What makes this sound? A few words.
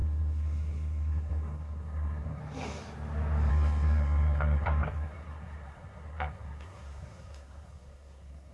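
rumble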